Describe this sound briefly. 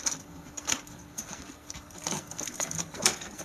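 Pet ferrets scrabbling about a wire cage and carpet: irregular light clicks, taps and scuffles of claws and bodies against the wire and plastic.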